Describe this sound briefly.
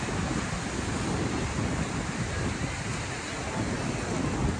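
Steady rushing noise of wind and sea surf.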